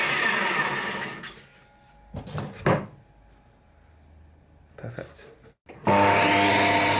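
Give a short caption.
A cordless drill gives a quick rattle of clicks as it drives into a stop block on the saw fence.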